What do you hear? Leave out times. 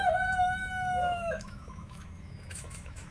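A rooster crowing.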